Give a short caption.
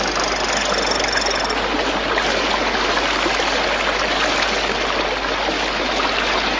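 Fast mountain stream water rushing steadily over boulders.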